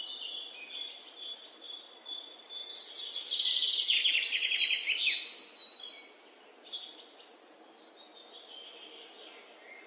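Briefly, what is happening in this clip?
Birds chirping.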